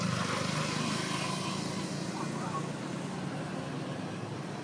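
A motor vehicle running in the background: a steady engine noise with a low hum that slowly fades. A single sharp click comes just after the start.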